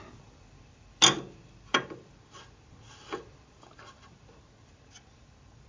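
Precision machinist's level being handled on a lathe bed: a sharp metal clack as it is set down about a second in, a second knock shortly after, and a softer one a little past three seconds, with light rubbing between.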